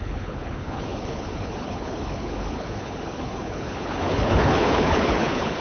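Steady rushing of river water, with a louder surge of rushing noise lasting about two seconds, a little past the middle.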